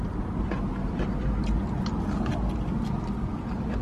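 Close-up chewing of a rib of street corn: a run of small, irregular mouth clicks and crunches over a low, steady hum.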